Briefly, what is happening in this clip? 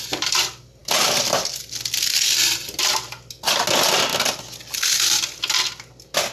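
Pieces of dry bread rustling and crunching in irregular bursts as they are broken and dropped into a blender jar. After a short pause, a vintage Walita electric blender runs loudly, grinding the dry bread into breadcrumbs.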